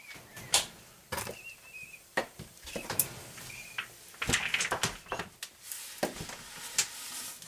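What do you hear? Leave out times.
Irregular knocks, scrapes and rustles of someone handling a fiberglass fish rod and feeding it down through a drilled hole in the attic floor into a wall's stud bay.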